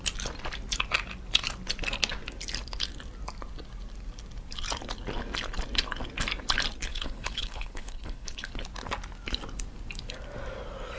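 Close-miked chewing of sea snail meat, with a dense run of short, wet mouth clicks and smacks.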